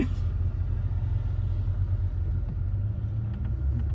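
Low, steady rumble of a Land Rover moving slowly in traffic, heard from inside its cabin.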